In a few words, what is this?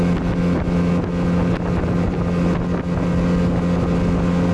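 outboard motor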